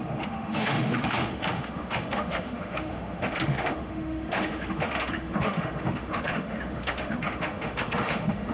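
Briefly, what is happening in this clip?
Komatsu PC78US mini excavator working: a steady diesel engine and hydraulic hum with the steel bucket scraping and knocking against stones and gravel.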